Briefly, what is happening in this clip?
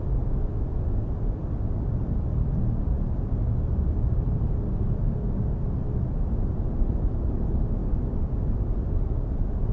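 Steady, deep rumbling noise at an even level, with faint held tones underneath: a continuous ambient drone track.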